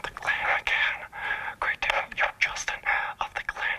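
A man whispering into a handheld megaphone, the whisper coming out amplified in short hissy phrases.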